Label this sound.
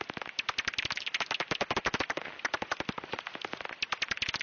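bat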